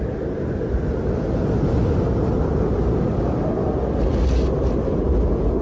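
Steady low rumbling noise with no tune or voice, swelling briefly into a hiss about four seconds in.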